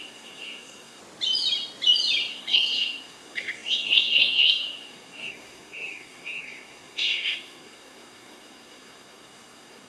This is a Stereo Recording of Birds having a chat in a Funeral Forest directly at the Baltic Sea. Recorded with a Zoom H6 and MS capsule
Schleswig-Holstein, Deutschland